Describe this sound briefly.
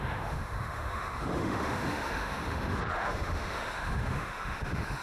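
Wind buffeting the microphone in uneven gusts, with a faint whirr of a small electric RC car driving across the grass.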